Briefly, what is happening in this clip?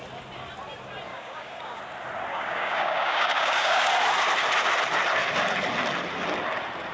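Jet roar from two Panavia Tornado jets making a low pass.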